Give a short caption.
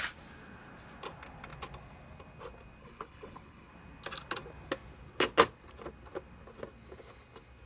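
Irregular small metal clicks and clinks of a screwdriver working the screws on a Prusa MK52 heatbed's power-lead terminals, with the ring lugs, washers and nuts being handled.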